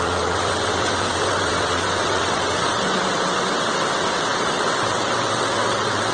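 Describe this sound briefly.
Heavy rain falling steadily, an even, unbroken hiss.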